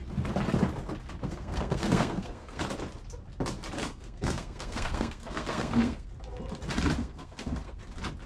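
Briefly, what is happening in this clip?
Irregular knocking, scraping and crunching that goes on without a break, with no steady tone: things being handled, broken and shifted around.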